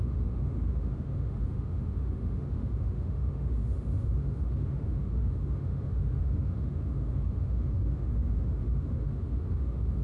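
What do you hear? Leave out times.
Steady low rumble of a car driving at road speed: engine and tyre noise.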